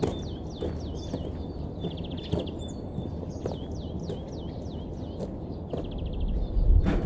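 A songbird calling over and over in quick series of high, down-slurred notes, broken twice by short rapid trills, with scattered soft ticks. Near the end, a gust of wind rumbles on the microphone.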